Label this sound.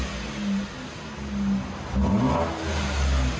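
car exhaust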